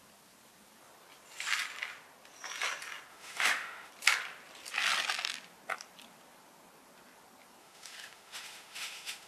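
Small steel pins and brass parts rattling and clattering as they are handled and tipped out onto a cutting mat. The clatters come in a string of short bursts, the sharpest about four seconds in, with a few softer ones near the end.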